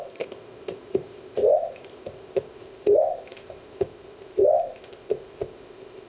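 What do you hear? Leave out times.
A man making water-drop sounds with his mouth.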